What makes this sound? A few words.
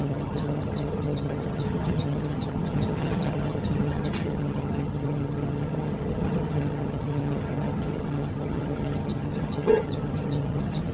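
bus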